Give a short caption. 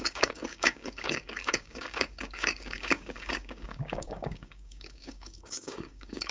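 Close-miked chewing of rose jjimdak, braised chicken in a creamy sauce.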